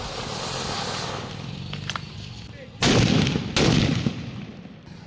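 Anar fountain firework spraying with a steady hiss, then two firecracker bombs fixed on top of it bursting with two loud bangs less than a second apart, about two and a half seconds in.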